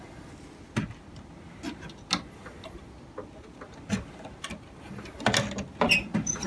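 Light, scattered clicks and taps as a circuit board is handled and seated into the plastic case of a Victor Clavia RC-G15MD boombox. The clicks come singly a second or so apart, then more quickly near the end.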